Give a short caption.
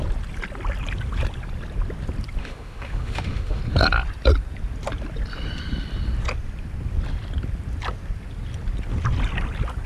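Kayak paddle strokes dipping and splashing in river water, over a steady low rumble of wind on the microphone.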